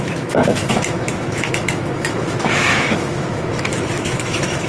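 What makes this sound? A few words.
spoon stirring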